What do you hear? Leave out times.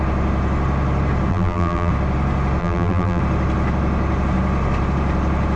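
Large diesel engine of farm machinery running steadily, an unchanging low drone.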